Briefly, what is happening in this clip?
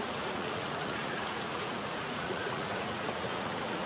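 Steady rush of a mountain headwater stream, a constant even wash of running water.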